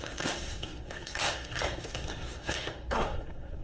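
Hard plastic graded-card slabs being handled, giving a few sharp clicks and clacks as they are gripped, swapped and set down, the loudest about one and a half seconds in.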